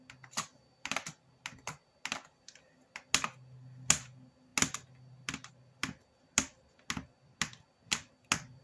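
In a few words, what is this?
clay blade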